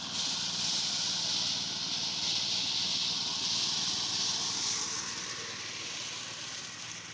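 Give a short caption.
A small engine runs steadily, driving a belt-driven rice thresher. Over it a rushing hiss from the threshing drum swells and fades as bundles of rice stalks are fed in.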